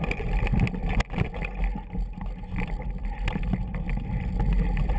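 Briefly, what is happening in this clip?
Mountain bike descending a rocky dirt trail: wind rushing over the camera microphone and the bike rattling over stones, a loud steady rumble with a few sharper knocks.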